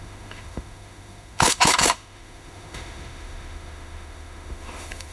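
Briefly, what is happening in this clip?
Airsoft electric gun (AEG) firing two short bursts of a few shots each.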